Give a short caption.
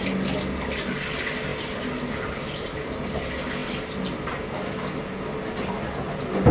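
Water running from a tap into a kitchen sink.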